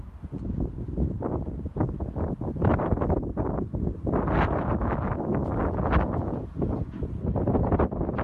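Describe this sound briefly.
Wind buffeting the phone's microphone in irregular gusts, a loud rumbling rush that comes in suddenly and keeps surging.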